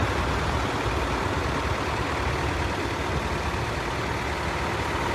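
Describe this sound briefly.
Tractor engine running steadily.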